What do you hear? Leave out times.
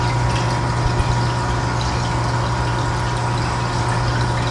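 Aquarium sponge filters bubbling and trickling steadily, over a steady low hum.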